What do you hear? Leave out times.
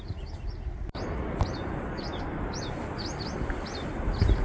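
A small bird chirping.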